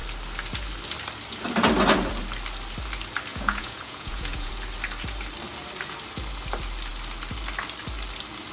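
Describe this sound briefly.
Spring rolls shallow-frying in hot oil in a frying pan: a dense, steady crackle and sizzle of oil bubbling around the wrappers, getting louder as more rolls are added.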